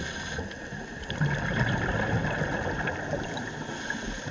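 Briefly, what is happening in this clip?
Scuba diver breathing through a regulator underwater.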